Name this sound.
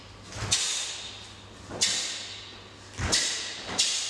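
martial arts uniform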